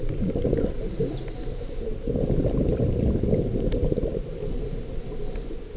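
Scuba diver's breathing heard underwater: a low bubbling rumble from the regulator, with a faint high whine twice, each about a second long.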